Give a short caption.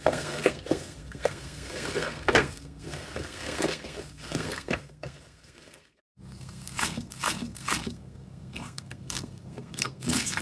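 Hands squeezing, stretching and pressing slime, making a dense run of sticky crackles, pops and squelches.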